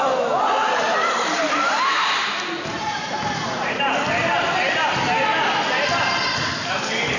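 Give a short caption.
Indoor basketball game: players and people courtside shouting and calling out over the ball bouncing on the court.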